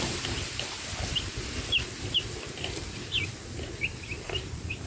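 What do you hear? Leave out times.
Week-old broiler chicks peeping softly.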